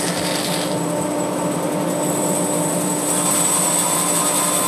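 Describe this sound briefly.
Band saw running steadily, its blade cutting through a thick hardwood block, with the hiss of the cut changing a few times as the block is fed.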